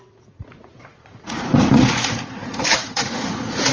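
Aquarium rocks poured into a glass fish tank: a loud, dense clatter of stones that starts about one and a half seconds in, after a single click at the very start.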